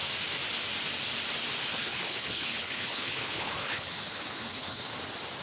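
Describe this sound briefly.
Steady rain hissing, with no separate drops or knocks standing out.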